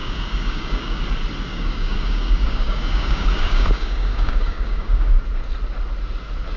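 Broken surf rushing and fizzing around a camera held just above the water, with wind buffeting the microphone. A single sharp knock about three and a half seconds in.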